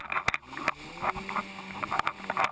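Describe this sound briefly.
Jet ski engine running at speed, its pitch rising and falling with the throttle, under a loud, continuous rush of spray and water.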